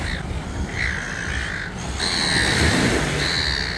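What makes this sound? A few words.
waves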